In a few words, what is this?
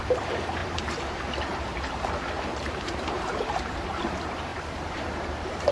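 water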